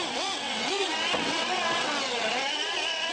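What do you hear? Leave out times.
Nitro engines of 1/8-scale radio-controlled off-road trucks running laps on a dirt track, their whine rising and falling in pitch again and again as they accelerate and let off, with several engines overlapping.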